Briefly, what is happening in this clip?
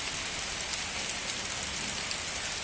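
Rain falling steadily, an even hiss dotted with scattered sharper drop ticks.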